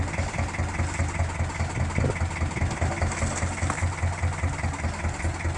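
Fishing boat's engine idling steadily, a low, even throb under the hiss of wind and sea.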